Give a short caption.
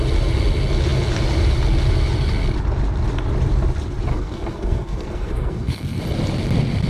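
Wind buffeting the microphone of a camera on a moving cyclocross bike, a heavy uneven rush that rises and falls, with the rolling noise of riding a gravel forest track underneath.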